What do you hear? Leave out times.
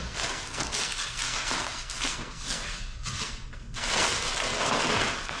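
Cardboard shipping box being opened and unpacked by hand: scattered knocks and thunks of the box and flaps.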